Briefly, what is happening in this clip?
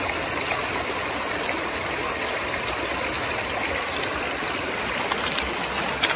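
River water flowing steadily, with a couple of faint clicks late on.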